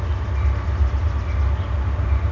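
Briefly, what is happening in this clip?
Diesel locomotives of an approaching CSX freight train, a steady low rumble.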